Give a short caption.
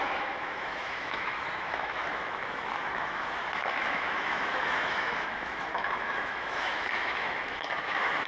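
Ice hockey practice on the rink: skates scraping and carving the ice in a steady hiss.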